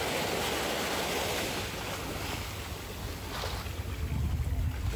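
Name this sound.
ocean waves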